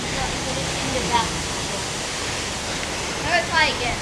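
Steady, even hiss of outdoor background noise, with a faint voice briefly about a second in and again near the end.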